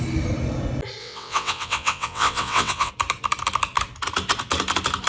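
Fast typing on a MageGee MK-Armor mechanical keyboard with red (linear) switches: a quick run of sharp key clacks, several a second. It starts about a second in, after a low rumble cuts off.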